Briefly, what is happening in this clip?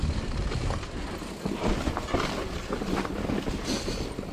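Electric mountain bike rolling along a dry dirt singletrack: tyre noise on the trail with scattered rattles from the bike over bumps.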